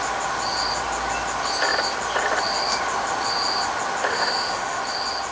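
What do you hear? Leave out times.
Insects chirping in the background.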